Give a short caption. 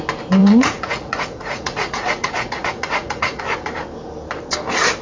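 A metal spoon stirring thick sauce in a small saucepan, scraping and clicking against the pan's bottom and sides in quick, irregular strokes.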